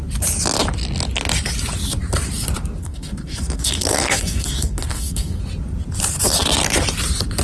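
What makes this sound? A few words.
paper pages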